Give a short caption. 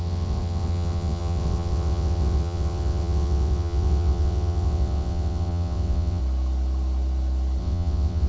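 Mercedes-Benz C450 AMG's twin-turbo V6 cold-starting.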